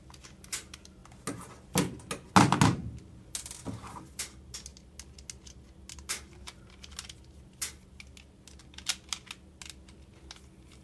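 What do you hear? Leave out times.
Scattered light clicks and ticks of a small bit screwdriver turning tiny Phillips screws out of the ends of a metal external hard drive enclosure.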